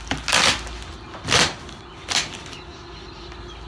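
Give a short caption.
Cardboard boxes being opened and handled: tape torn, flaps pulled back and rustled, with about nine sharp knocks and thuds scattered through.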